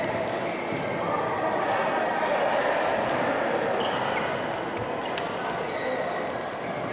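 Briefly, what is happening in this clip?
Reverberant badminton hall: a steady babble of many overlapping voices from around the courts, with several sharp clicks of rackets striking a shuttlecock during a rally.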